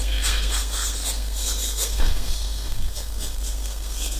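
Graphite pencil scratching on drawing paper in short repeated strokes while sketching outlines, with two louder strokes about two and three seconds in.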